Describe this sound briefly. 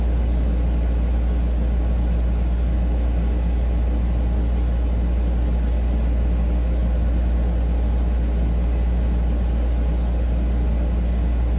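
A steady low rumble with a haze of background noise.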